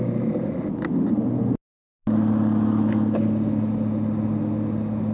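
Steady low mechanical hum with a faint high whine. Both cut out completely for about half a second one and a half seconds in, then resume.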